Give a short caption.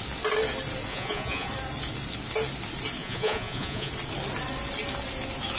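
Sliced bitter gourd scraped off a plate with a metal spatula into hot oil in an iron kadai, sizzling steadily as it fries, with several short scrapes of the spatula.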